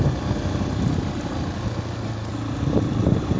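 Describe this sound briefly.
Yamaha XTZ 250 Lander's single-cylinder four-stroke engine running as the motorcycle is ridden along.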